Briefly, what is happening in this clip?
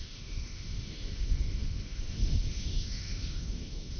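SY class steam locomotive working slowly, with surges of hissing steam and exhaust that come and go over a steady low rumble.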